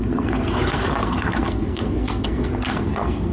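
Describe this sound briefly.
Handling noise from a toy's cardboard-and-plastic window box being held and turned in the hands: irregular rustles, crinkles and light taps.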